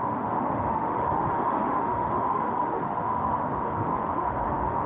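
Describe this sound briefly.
Steady rushing noise of floodwater running down a street, with vehicles driving through the water.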